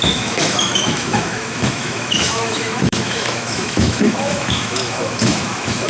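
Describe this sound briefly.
Training longswords clashing in a sparring bout: several sharp strikes with a brief high metallic ring.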